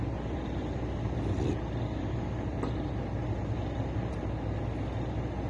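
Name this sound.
crane engine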